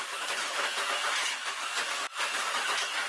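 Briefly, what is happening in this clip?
Micro Scalextric slot cars running round a plastic track: small electric motors whirring with a rattling clatter of many quick clicks.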